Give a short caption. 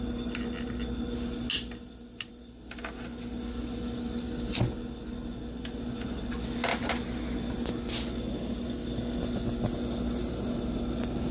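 16-cylinder butane-fired Stirling engine running: a steady hum over the hiss of its burner, with a few sharp clicks.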